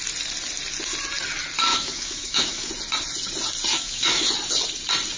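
Sliced shallots, garlic and chillies sizzling in hot oil in a wok while being sautéed until fragrant. A metal spatula scrapes and knocks against the wok several times as they are stirred, the loudest knock about one and a half seconds in.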